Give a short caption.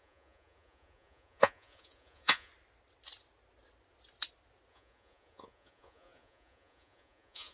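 Hatchet striking and splitting small pieces of wood on a chopping block.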